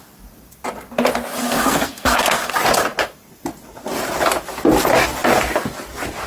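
Handling noise: rustling and clattering close to the microphone in two spells, with a sharp knock about four and a half seconds in.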